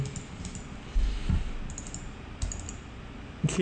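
Scattered computer keyboard keystrokes and clicks, a few sharp taps spread across the pause.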